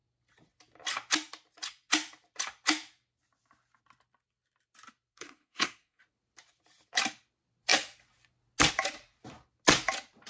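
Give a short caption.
A 3D-printed HPA (high-pressure air) bullpup Nerf blaster firing about twenty shots. Each shot is a sharp pop of compressed air released through its solenoid-valve HPA core, and the shots come singly and in quick pairs with short pauses between groups.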